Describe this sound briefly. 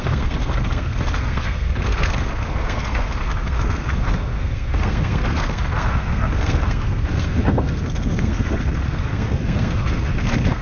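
Mountain bike descending a downhill trail at speed: heavy wind rush on the microphone over tyres rolling on dirt and rock, with frequent short rattles and knocks from the bike.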